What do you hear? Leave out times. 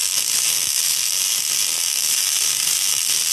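MIG welding arc crackling steadily as a bead is run with a wire-feed gun, tacking the thumb's hydraulic cylinder onto the excavator stick.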